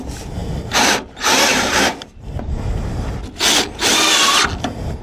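Cordless drill driving screws into a downspout, its motor whining in four short runs, two near the start and two more later on.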